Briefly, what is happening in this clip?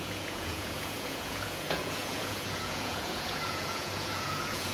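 Chicken karahi gravy bubbling steadily in an aluminium karahi as the yogurt gravy cooks down and the oil rises with bubbles, the sign that the chicken is well browned.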